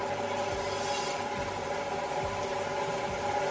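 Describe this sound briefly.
Butcher's meat bandsaw running with a steady hum and whine as its blade cuts through bone-in beef rib.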